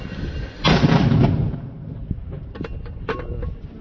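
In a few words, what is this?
mortar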